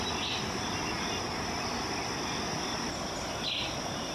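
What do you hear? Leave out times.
Forest ambience: a steady high-pitched insect drone.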